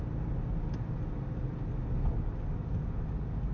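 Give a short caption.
Isuzu KB300's 3.0 turbo-diesel engine and stock exhaust under way, heard from underneath the truck.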